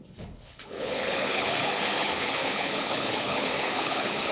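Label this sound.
hair dryer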